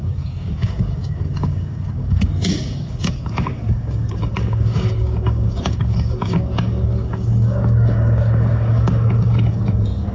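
Torx screwdriver backing the retaining screws out of a Snapper mower's drive disc hub: scattered small metal clicks and taps of the bit in the screw heads, over a steady low hum.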